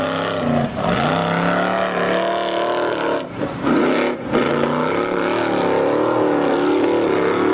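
Formula Offroad buggy engine revving hard under load on a steep sand hill climb, its pitch rising and falling again and again, with a couple of brief dips before it picks up again.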